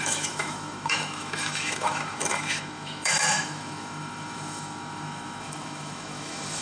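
Metal ladle stirring a thin liquid in a stainless steel pot, knocking and scraping against the pot's sides in a few sharp clinks. The loudest clink, which rings briefly, comes about three seconds in; the rest is quiet.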